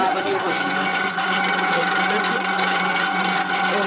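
A potter's wheel motor running with a steady hum that sets in about a second in, under faint voices.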